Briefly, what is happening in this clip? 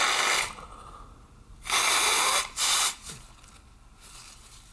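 A person breathing out heavily close to the microphone.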